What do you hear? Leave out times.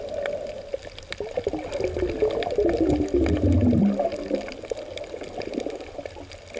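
Muffled underwater water noise picked up through a camera's waterproof housing, with irregular gurgling swells.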